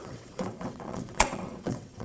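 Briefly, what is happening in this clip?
Phillips screwdriver turning the screws that hold a plastic hood guard to a pickup's hood: faint, irregular clicks and taps of the tool and screws against the plastic shield.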